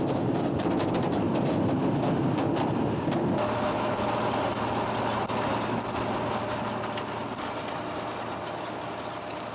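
Sugar beet harvester's elevator unloading, with beet clattering into a trailer in many quick knocks over the machine noise. About three seconds in, this gives way to the steady hum of the harvester's air-cooled Deutz six-cylinder engine and running machinery.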